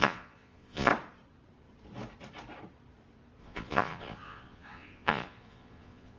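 Kitchen knife chopping broccoli on a plastic cutting board: sharp chops at uneven spacing, some single and some in quick runs of two or three.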